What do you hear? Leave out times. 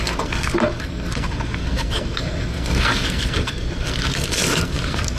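Foam-insulated copper refrigerant line set being hauled by hand through a ceiling opening: scattered scrapes, crackles and knocks as the pipe rubs and bumps against the metal ceiling framing and drywall.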